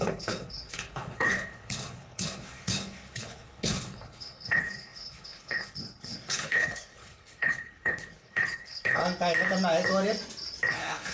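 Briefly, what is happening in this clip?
Irregular sharp knocks with a short ringing tone, from a cleaver and a pestle at work during papaya salad preparation.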